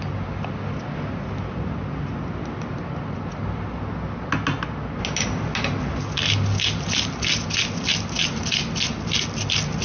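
Hand-twisted spice mill grinding seasoning over a bowl. It gives rhythmic ratcheting clicks, about three a second, starting about four and a half seconds in.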